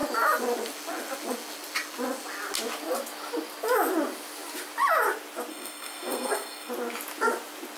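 Two-week-old German shorthaired pointer puppies whimpering and squeaking, with a couple of longer whines that fall in pitch near the middle. A single sharp click about two and a half seconds in is the loudest sound.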